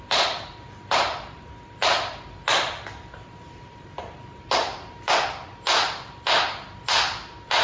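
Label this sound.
massage slaps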